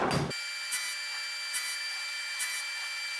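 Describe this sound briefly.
Tormach 1100MX CNC mill's spindle whining steadily while a single end mill cuts finger notches into a CPM154 stainless knife blade.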